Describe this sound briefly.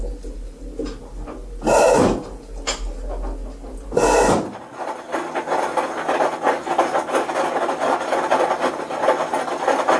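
An edited run of household machine sounds.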